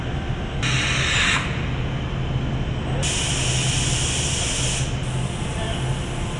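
Bursts of compressed-air hiss from pneumatic assembly equipment over a steady low machinery hum: a short burst about a second in, then a longer, louder one of nearly two seconds about halfway through.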